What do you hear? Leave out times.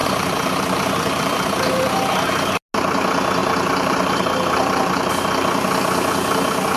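Fire engine's diesel engine running steadily at idle.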